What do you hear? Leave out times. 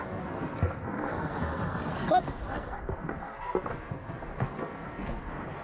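Two-person racing canoe moving through choppy wakes: paddles working the water and water splashing and rushing along the hull, with wind buffeting the microphone.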